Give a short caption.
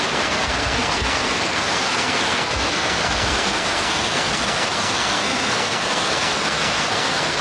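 Steady rush of a waterfall cascading over rocks into a pool.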